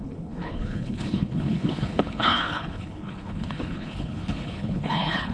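Wind rumbling on the microphone, with a climber's hard breaths about two and a half seconds in and again near the end, and a couple of sharp clicks.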